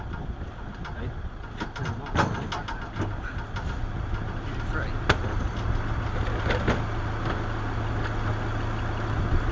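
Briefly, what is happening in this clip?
A truck engine running steadily as the traffic management vehicle creeps along.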